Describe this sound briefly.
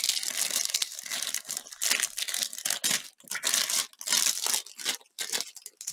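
Clear plastic wrapping crinkling and tearing as it is pulled off a large rolled diamond-painting canvas, in a run of rustling bursts.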